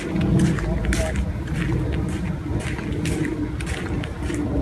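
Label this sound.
footsteps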